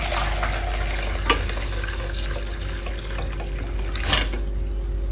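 Water poured from a metal pot through a fine mesh strainer into a saucepan, draining soaked vermicelli: a steady splashing pour that slowly thins out, with two light knocks.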